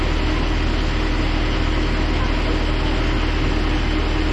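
Hydraulic excavator's diesel engine running steadily, a constant low drone that holds an even pitch.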